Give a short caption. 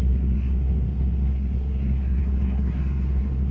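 Steady low rumble of engine and road noise heard from inside a moving vehicle, with a constant drone.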